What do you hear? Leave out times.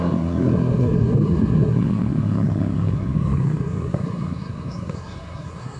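Yamaha MT-07's 689 cc parallel-twin engine breathing through an Akrapovic exhaust with the baffle (dB killer) removed.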